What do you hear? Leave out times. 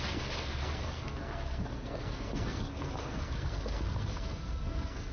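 Low steady rumble of wind on the microphone, with leaves rustling and the short knocks of apples being picked and dropped into a picking bucket.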